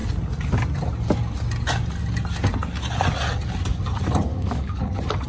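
Manual building work: irregular scrapes and knocks of a hoe dragged through sand and a wheelbarrow being moved, over a steady low rumble.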